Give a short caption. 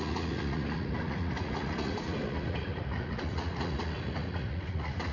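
A long freight train of empty covered-hopper grain cars rolling steadily past, with a continuous rumble and rattle and the wheels clicking over the rail joints in a repeating rhythm.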